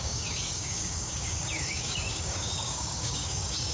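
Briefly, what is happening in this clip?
Outdoor ambience.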